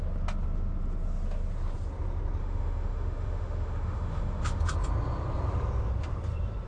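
Diesel engine of a Volvo semi truck running steadily, heard from inside the cab as the truck rolls slowly forward, a low even rumble. A few short sharp clicks cut through about halfway through.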